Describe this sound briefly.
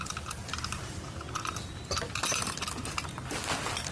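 Camping gear being packed away by hand.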